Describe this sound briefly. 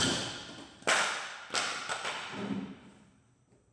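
Loud blows of a hammer on wooden framing, knocking boards loose.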